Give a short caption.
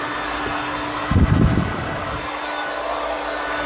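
Electric heat gun blowing hot air onto a motorcycle sprocket-carrier hub, heating it so it expands around the press-fit bearing.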